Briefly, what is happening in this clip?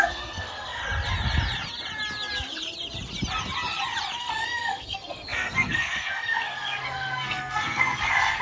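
Many gamefowl roosters crowing over one another, with hens clucking.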